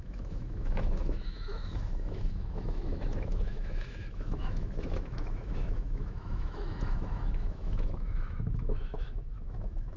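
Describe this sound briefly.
Truck driving slowly down a steep, rough dirt road, heard from inside the cab.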